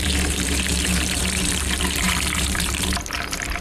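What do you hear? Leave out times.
Bacon-wrapped chili peppers deep-frying in a pan of hot oil.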